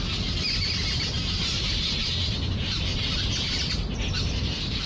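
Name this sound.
birds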